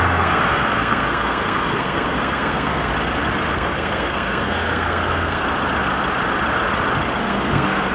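Road traffic going past: a steady rush of tyre and engine noise, with a low engine hum swelling briefly near the start and again about four and a half seconds in.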